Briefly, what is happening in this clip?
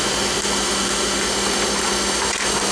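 Steady electrical hum, with a few faint, scattered clicks and scrapes over it.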